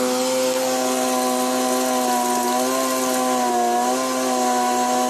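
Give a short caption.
A motor running at a steady speed.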